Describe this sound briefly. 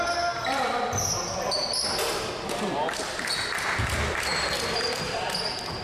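Basketball game play in a large echoing gym: the ball bouncing on the hardwood floor, short high squeaks of shoes on the court, and players calling out.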